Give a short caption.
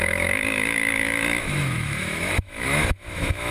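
Motocross dirt bike engine heard from on board, its revs climbing and falling again and again as it races around the track, with a few brief sharp drops in sound along the way.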